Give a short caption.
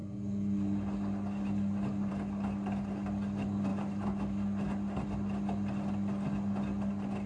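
Midea front-loading washing machine turning its drum during the rinse cycle.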